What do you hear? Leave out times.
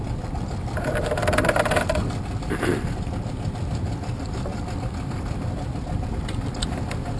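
Small crabbing boat's motor running at idle, a steady low rumble mixed with wind and water noise as the boat works slowly along a trotline.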